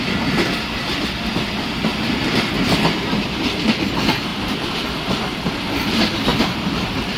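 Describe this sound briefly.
Pakistan Railways passenger coaches passing close by on the adjacent track.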